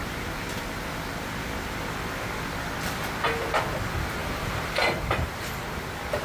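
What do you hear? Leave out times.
Sharp metal clanks and knocks from tools and parts in a car's engine bay during engine removal. There are a few spaced-out clanks.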